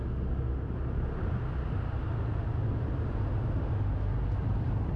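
Honda SH 150 scooter riding along a street: a steady low rumble of its single-cylinder engine, road noise and wind on the camera microphone.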